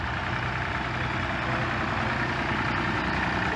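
Vintage tractor engine running as the tractor drives slowly past close by, growing a little louder as it nears.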